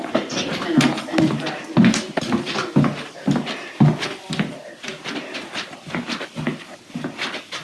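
Footsteps on a wooden floor and the rub and knock of a handheld phone being carried, a short thud about every half second, getting quieter towards the end.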